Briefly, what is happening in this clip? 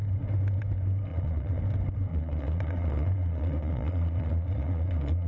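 Loud, steady low rumble of a bicycle in motion: wind and ride vibration picked up by a GoPro camera in its housing mounted on the seat post, with a few faint clicks.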